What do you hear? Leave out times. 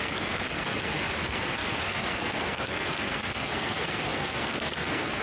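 Steady rain falling on the forest, with single drops striking close by now and then, a few louder than the rest.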